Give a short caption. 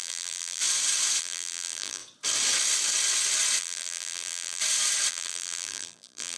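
Countertop blender running as it blends peanut punch with chipped ice.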